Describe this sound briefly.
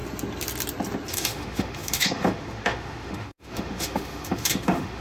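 Kitchen shears cutting through Dungeness crab shell: irregular crunches and sharp clicks as the blades snap through the shell, with pieces handled on a wooden cutting board.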